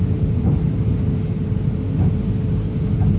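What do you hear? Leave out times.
Tram running along the line, heard from inside the car: a steady low rumble of wheels on rail with a few light knocks.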